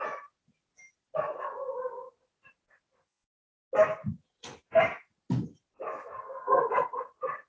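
An animal's high-pitched whines in short spells, with a run of short sharp calls about three and a half seconds in, then more whining near the end.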